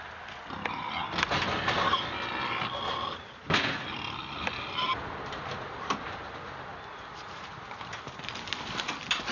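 A door or gate on a livestock shelter being opened, with high-pitched squeaking for a few seconds and one sharp bang about three and a half seconds in, followed by scattered light knocks and clicks.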